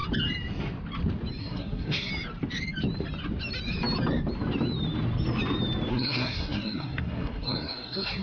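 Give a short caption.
Gulls calling again and again, many short high cries overlapping one another, over a steady low rumble of wind and water.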